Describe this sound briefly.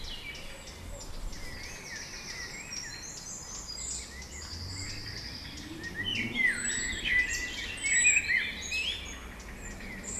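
Several songbirds singing and chirping in overlapping bouts that come and go, over a faint low background rumble.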